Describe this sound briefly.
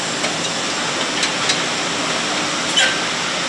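Steady hum and hiss of an engine assembly hall, with a few light metallic clicks and clinks.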